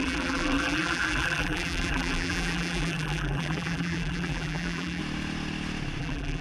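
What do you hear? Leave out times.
Yamaha YFZ450R sport quad's single-cylinder four-stroke engine running on a dirt trail.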